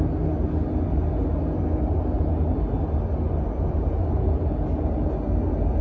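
Cabin noise inside a Solaris Urbino 18 electric articulated bus under way: a steady, loud low rumble from the running gear and road, with a few faint steady high tones over it.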